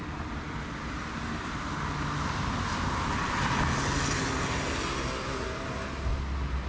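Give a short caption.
Road traffic on a city street: a steady hum of cars.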